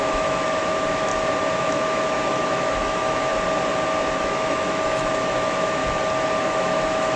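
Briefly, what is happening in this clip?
Cooling fans of a GPU mining rig running at high speed under mining load: a steady airflow hiss with a constant, unchanging whine in it.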